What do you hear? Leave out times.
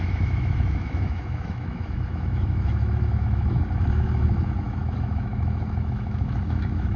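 Heavy vehicle engine running steadily at low revs.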